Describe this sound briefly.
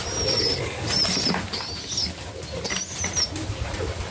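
Serbian highflyer pigeons in a loft: low cooing, a few bursts of wing flapping, and short high squeaks several times.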